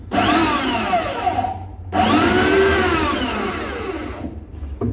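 Handheld corded electric power tool run in two bursts of about one and a half and two and a half seconds, its motor whine rising as it spins up and falling as it winds down.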